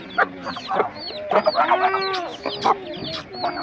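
Domestic hen and her chicks feeding: the chicks peep rapidly and constantly in short, high, falling notes while the hen clucks, with one drawn-out hen call about halfway through.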